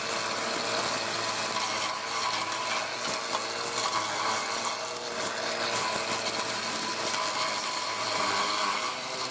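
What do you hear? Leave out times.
Electric angle grinder fitted with a metal blade, working as a push grass cutter, running at speed and cutting through tall dry grass.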